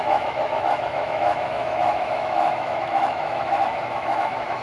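HO-scale model freight trains running on the layout track, a steady running sound.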